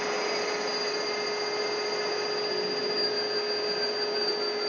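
Bare AC induction motor, driven by a DIY-kit inverter, spinning with no load at its maximum speed: a steady whir with an even high-pitched whine.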